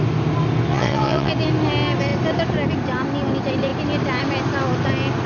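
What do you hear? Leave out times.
Auto-rickshaw engine running steadily in heavy traffic.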